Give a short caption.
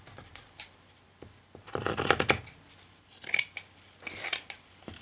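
Scissors cutting through fabric.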